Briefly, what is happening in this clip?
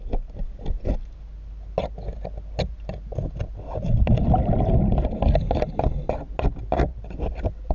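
Hand scraper scraping marine growth off a boat hull underwater: quick scratchy strokes and clicks.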